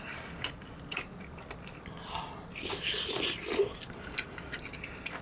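Close-up eating sounds: a person chewing, with small wet mouth clicks, then a louder bite and chew about three seconds in.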